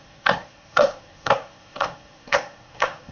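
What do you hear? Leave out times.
Clear slime mixed with pencil lip balm being poked with a fingertip.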